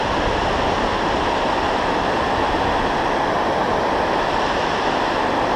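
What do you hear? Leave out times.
Water pouring over a low dam spillway: a steady, even rush of falling water.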